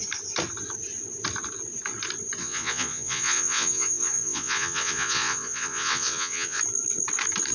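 Computer keyboard keys being typed, a quick, irregular run of light clicks. A steady high-pitched trill runs behind them.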